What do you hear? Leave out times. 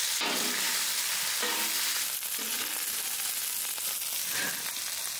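Diced chicken breast sizzling in oil on a large steel griddle over a wood fire. A metal ladle repeatedly scrapes and clanks across the pan as the meat is stirred.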